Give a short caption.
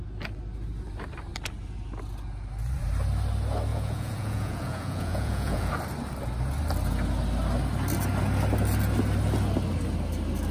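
Range Rover P38 engine running at low speed as the 4x4 crawls up a rock step off-road.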